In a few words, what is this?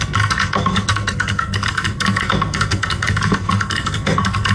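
computer keyboard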